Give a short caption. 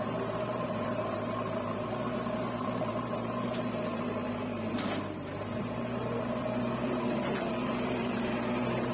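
JCB 3DX Eco Xpert backhoe loader's diesel engine running steadily as the machine moves about.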